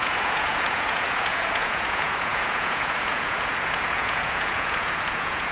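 A large audience applauding, steady throughout and easing slightly near the end.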